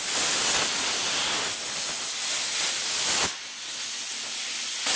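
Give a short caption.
Plasma cutter cutting sheet steel along a straight edge.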